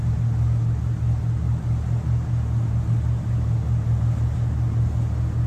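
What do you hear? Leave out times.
Boat engine running at a steady speed: a low, even drone with a fast pulse.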